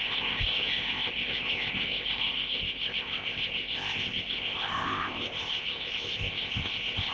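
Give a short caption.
A steady, high-pitched insect chorus with a fast, even trill.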